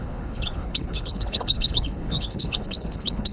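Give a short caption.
European goldfinch singing: a few short notes.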